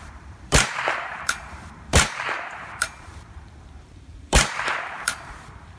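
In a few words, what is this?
rifle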